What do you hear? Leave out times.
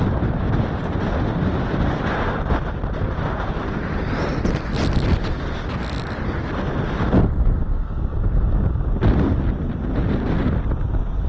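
Wind buffeting the microphone of a body-worn camera, loud and uneven.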